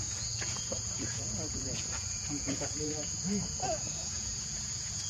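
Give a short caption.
Steady high-pitched drone of forest insects, two unbroken high tones held throughout, with faint short chirping calls scattered beneath.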